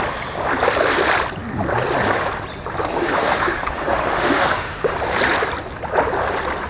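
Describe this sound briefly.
Footsteps in waders wading through shallow floodwater.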